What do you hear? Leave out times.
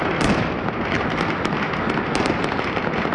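Many fireworks going off at once, a dense unbroken crackle of bangs with louder single bangs scattered irregularly throughout.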